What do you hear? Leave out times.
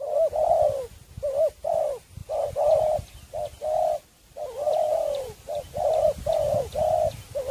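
Spotted doves (terkukur) cooing.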